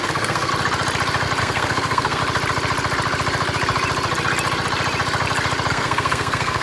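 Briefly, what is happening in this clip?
Miniature model diesel-engine water pump.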